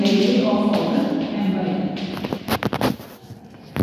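Classroom voices for about two seconds, then a quick run of sharp taps of chalk on a blackboard and one more tap near the end.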